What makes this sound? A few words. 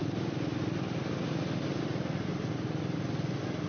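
engine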